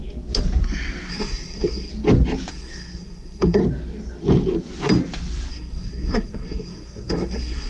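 Large wrench working the brass fitting on the copper water line of an electric tankless water heater: a series of irregular sharp metallic clicks and knocks as the connection is loosened.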